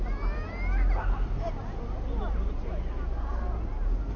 early evening at the beach promenade, traffic passing by, people stroll along with flip flops a dog barking continously
soundmap international: social ambiences/ listen to the people in & outdoor topographic field recordings
via roma, 2 August 2009